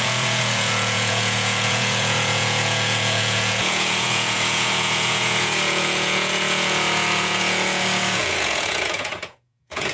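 Corded jigsaw cutting a sink opening in a countertop: the motor and reciprocating blade run at a steady speed, the pitch dipping slightly about three and a half seconds in. Near the end the saw is switched off and the motor winds down to a stop.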